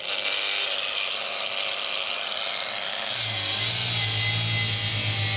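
PROCRAFT PW 1100 ES 125 mm angle grinder switched on at its lowest speed setting and run under load against a steel bar on the workbench. It gives a loud, steady high whine, and a lower drone joins about three seconds in.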